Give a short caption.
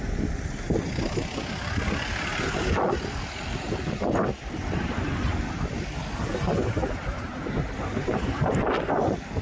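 Strong wind buffeting the phone's microphone, a steady rough rumble with sudden louder gusts a few times, over the noise of road traffic.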